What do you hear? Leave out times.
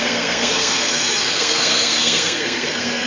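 Table saw running as it rips the tongue off a piece of beadboard.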